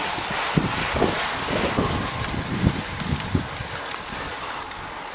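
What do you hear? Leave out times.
Wind rushing over the microphone of a camera carried on a moving road bicycle, with road noise underneath.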